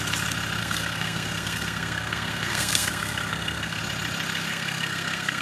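Land Rover Defender's engine idling with a steady, even hum.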